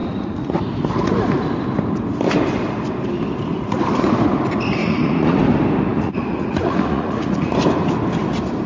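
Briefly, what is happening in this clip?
Tennis rallies on a hard court.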